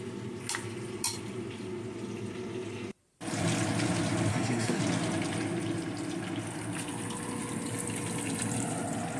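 A few light clinks of a spoon against a ceramic salad bowl, then, after a brief cut-out, a steady rush of running water in a kitchen.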